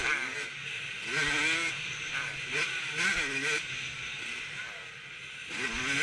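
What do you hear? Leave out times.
Motocross dirt bike engine revving hard, its note climbing and dropping again and again as the rider accelerates, shifts and backs off around a dirt track.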